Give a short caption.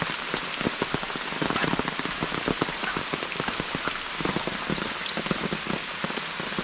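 Steady rain falling, with many separate drops tapping sharply close by.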